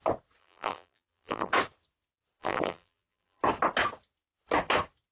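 A series of short knocks and clunks, some single and some in quick groups of two or three, coming about a second apart.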